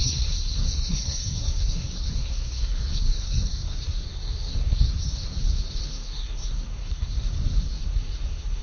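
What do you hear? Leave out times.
Grassland ambience.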